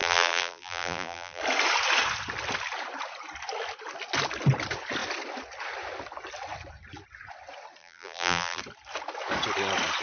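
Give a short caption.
Seawater lapping and sloshing against the side of a small fishing boat, in uneven surges.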